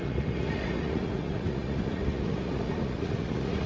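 Steady low rumble of a double-decker express train running slowly, heard from inside the coach.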